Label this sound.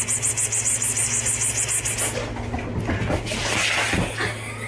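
human voice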